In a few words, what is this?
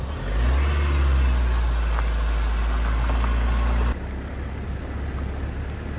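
vehicle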